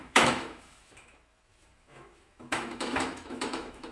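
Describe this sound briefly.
Wooden cabinet doors with wire-mesh panels being handled and shut by hand, knocking against the frame.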